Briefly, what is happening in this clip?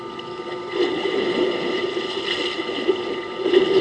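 Elephants wading and splashing in a waterhole: uneven sloshing and splashing of water that swells and fades, over a steady faint hum.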